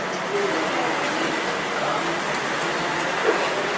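Steady background hiss of an airport terminal, with faint indistinct voices murmuring in the distance.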